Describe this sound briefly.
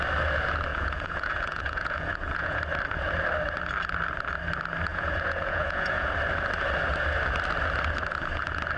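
IMCA Modified dirt-track race car's V8 engine running hard at racing speed, heard from inside the cockpit. The sound is loud and steady, with only small shifts in pitch.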